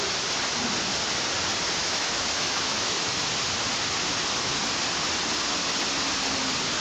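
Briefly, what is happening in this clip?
Heavy rain mixed with hail pouring down in a dense, steady hiss, with water rushing through the flooded street.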